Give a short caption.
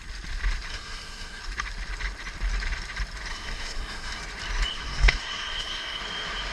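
Mountain bike coasting fast down a paved lane: steady tyre hum with gusty wind on the microphone and a couple of sharp knocks from bumps.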